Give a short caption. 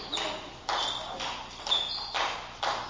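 Table tennis balls clicking off tables and bats.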